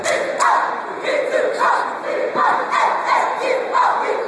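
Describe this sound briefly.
Two college cheerleading squads shouting a cheer together in rhythm, with sharp claps and stomps, echoing in a gymnasium.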